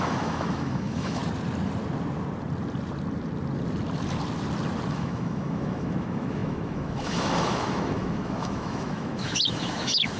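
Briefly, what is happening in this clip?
Gulls calling: a quick run of short, high calls.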